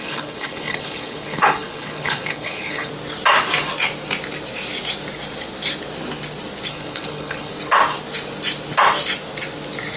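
Cat gnawing and chewing meat off a turkey bone: irregular clicks and crunches of teeth on bone and meat, with a handful of sharper, louder clicks among the softer ones.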